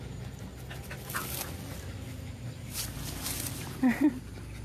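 Dog panting, with two short, loud yips about four seconds in.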